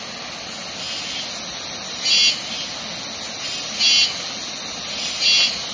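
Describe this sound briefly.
Insects chirping.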